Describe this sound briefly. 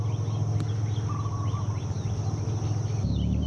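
Compound bow shots outdoors.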